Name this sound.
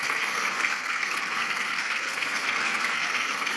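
applause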